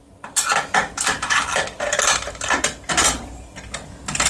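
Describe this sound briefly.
Steel lock-picking tools clicking and scraping in the keyhole of a CR (Serrature) lever lock: after a short quiet start, a rapid, irregular run of sharp metallic clicks.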